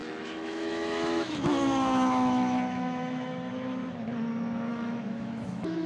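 Mercedes 190E Evo2 DTM race car's 2.5-litre straight-four engine running hard at speed. Its pitch climbs a little, jumps louder about a second in, then slides slowly down as the car pulls away.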